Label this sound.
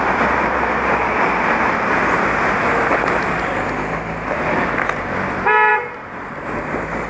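car horn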